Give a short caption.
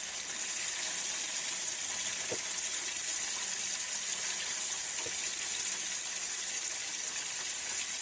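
Kitchen tap running steadily, water spraying from a pull-out hose faucet onto plastic-bagged chicken ham in a stainless steel sink to quick-cool it and stop it cooking further.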